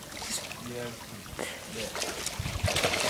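Water splashing as a person slides off a rock ledge into a rock pool, getting louder near the end, with faint voices in the background.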